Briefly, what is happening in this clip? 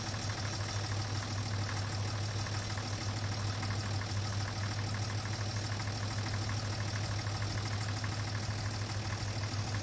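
Pull-type forage chopper running and blowing freshly chopped sorghum-sudangrass into a forage wagon.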